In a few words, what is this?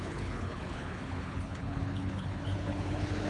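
road traffic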